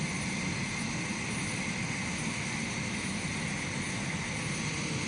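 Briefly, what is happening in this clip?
Steady, loud engine drone: a low rumble with a high steady whine over it, running unchanged throughout.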